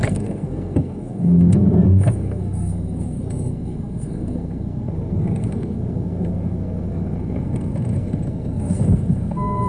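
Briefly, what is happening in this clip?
Car driving, heard from inside the cabin: a steady low engine and road rumble that grows louder as the car picks up speed.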